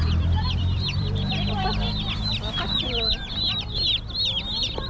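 Many live chickens calling in a dense chorus of short, high peeps, several a second, with a low steady hum underneath during the first second or two.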